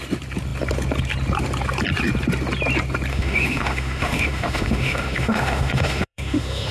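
Pigs snuffling and rooting with their snouts in the grass close by, with scattered short clicks and grunts. The loudest sharp sound comes about two seconds in.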